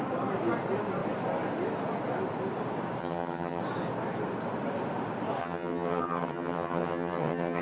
Soundwalk through Midtown to Times Square.